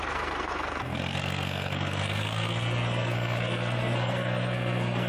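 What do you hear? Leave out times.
Tractor engine running steadily, a loud continuous drone.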